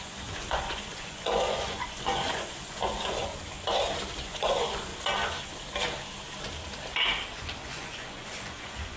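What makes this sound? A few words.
stirring wok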